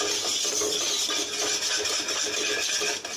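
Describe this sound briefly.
Spatula scraping and stirring thick, reduced milk around a dark non-stick pan.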